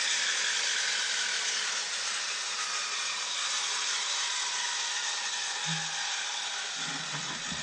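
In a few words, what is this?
power tool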